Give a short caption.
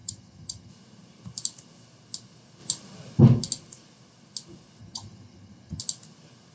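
Computer mouse clicking irregularly, dozens of single clicks, as a clone stamp tool is dabbed over part of an image.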